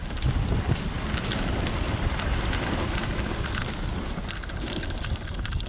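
Wind buffeting the microphone as a steady low rumble and hiss, with faint crunching of footsteps on snow-covered ice.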